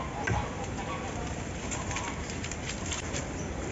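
One sharp knock about half a second in, over faint scattered ticks and light rustling of palm fronds being handled.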